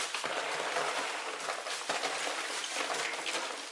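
A 10-pound bag of ice cubes poured into an empty plastic ice chest: a steady, dense clatter of cubes rattling against the hard plastic floor and walls and against each other.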